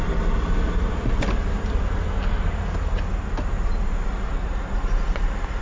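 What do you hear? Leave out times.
Steady low vehicle rumble, with a few faint clicks and taps as spice shakers are shaken over a salad container.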